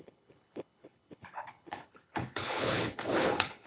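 Sliding-blade paper trimmer cutting a strip of cardstock: silent at first, a couple of short clicks about one and a half seconds in, then about a second and a half of steady scraping as the blade runs along the rail.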